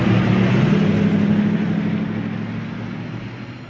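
A van driving past: engine hum and road noise, the engine note rising a little in the first second, then fading away as the van moves off.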